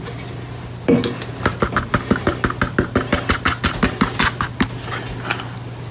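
A plastic gold pan holding water and black-sand concentrate being shaken and tapped by hand: one louder knock about half a second in, then quick sharp taps at about five a second for some three seconds. This works the pan to settle the flour gold.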